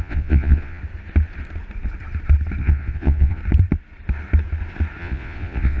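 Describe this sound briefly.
Scott Gambler 10 downhill mountain bike running fast over a rocky dirt trail: a steady rumble of tyres over stones and roots, with frequent sharp knocks and rattles as it hits bumps. Heard from a helmet-mounted camera.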